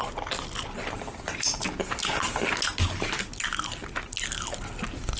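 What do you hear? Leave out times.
Close-miked mouth sounds of a person chewing Turkish flatbread with ajvar: many short, irregular wet clicks and crackles.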